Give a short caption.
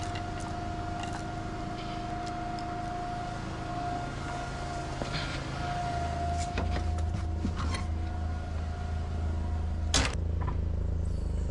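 Forklift engine running.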